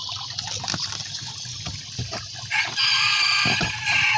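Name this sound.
rooster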